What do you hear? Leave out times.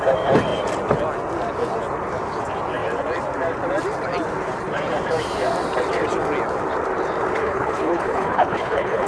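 Indistinct chatter of people talking near the microphone, steady throughout, with no single clear voice.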